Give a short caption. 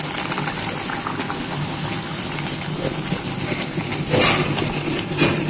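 Hot oil sizzling and crackling as a bhatura deep-fries in a kadai.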